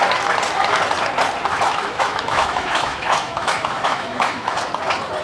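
A small crowd of spectators clapping: a spread of quick, irregular handclaps that eases a little toward the end.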